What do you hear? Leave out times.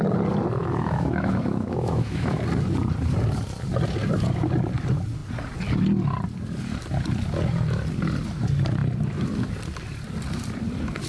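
Lions growling and snarling at a kill as they feed, a deep, loud and nearly unbroken rumble with no pauses.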